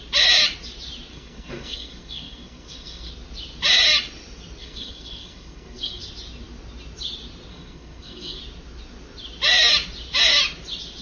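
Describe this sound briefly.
Squirrel giving angry squeaks.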